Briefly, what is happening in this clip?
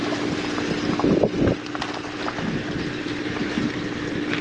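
Wind rushing over the microphone above a steady engine hum, with a few short knocks.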